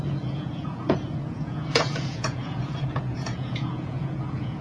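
A few light clicks and taps of a spoon and dishes at the table, the sharpest about one and two seconds in, over a steady low hum.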